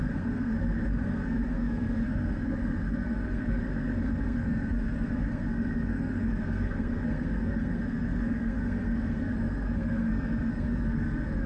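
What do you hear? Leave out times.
Cessna 208B Caravan's Pratt & Whitney PT6A turboprop engine and propeller running steadily, heard inside the cockpit through the final approach and landing.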